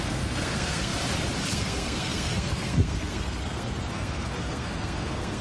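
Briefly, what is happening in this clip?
Wind buffeting the microphone over the steady rush of storm surf.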